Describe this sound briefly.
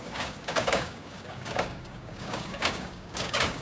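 Lowrider car hopping on its hydraulic suspension.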